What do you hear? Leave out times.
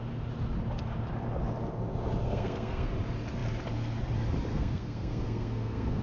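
Strong wind buffeting the microphone on an open boat, with water lapping against the hull and a steady low hum underneath.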